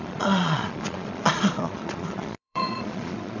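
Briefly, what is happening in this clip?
A man's short pained groans and breaths during chest waxing, three of them, each falling in pitch, with a few sharp clicks between.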